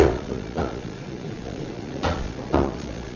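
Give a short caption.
Pool shot.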